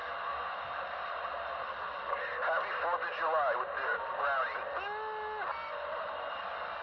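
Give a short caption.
CB radio receiver playing voices through a constant hiss of static, the voices too garbled for the words to come through.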